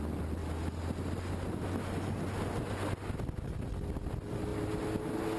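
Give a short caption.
Lotus 61 Formula Ford's engine under power, heard on board.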